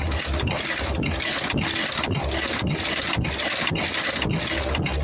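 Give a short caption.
Mask earloop welding machine running at production speed.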